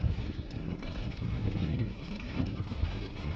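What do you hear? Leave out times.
Mountain bike riding down a dry dirt and gravel trail: wind buffeting the camera microphone over the rumble of tyres on loose ground.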